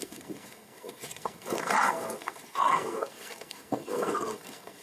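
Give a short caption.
A Great Dane and a terrier play-growling and grunting at each other. The sounds come in several short rough bursts.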